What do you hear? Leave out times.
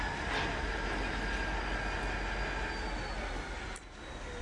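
CSX diesel freight train rolling slowly past.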